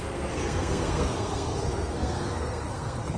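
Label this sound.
rumble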